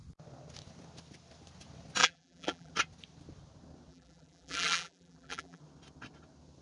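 Sharp metallic clinks and knocks from hand work under a car, three close together a little over one and a half seconds in, then a short scraping rustle about four and a half seconds in and a few lighter clicks.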